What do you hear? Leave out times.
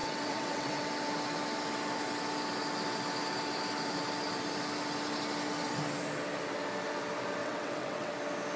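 Wire EDM machine running: a steady whirring drone with a few faint steady tones.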